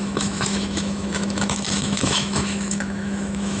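Laminated picture cards being handled and moved on a laminated board: a few soft clicks and short rustles, most of them around the middle.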